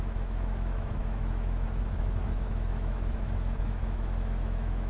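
Corvette LS2 V8 idling steadily, a low even hum heard from inside the cabin.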